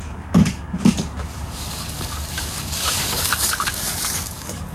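Two sharp knocks about half a second apart near the start, then soft crinkly rustling, as small die-cast toy cars and their packaging are handled and set down.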